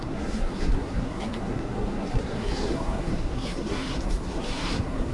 lancken-granitz: holunderbaum - the city, the country & me: elder tree
elder tree creaking in the wind
the city, the country & me: march 7, 2013
Amt für das Biosphärenreservat Südost-Rügen, Germany